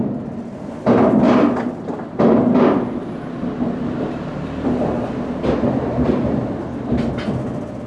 Gdańsk, Poland - Most / Bridge 3
Most / Bridge 3 rec. Rafał Kołacki
8 June 2015, ~12:00